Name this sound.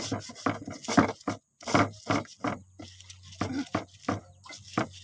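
mortar and pestle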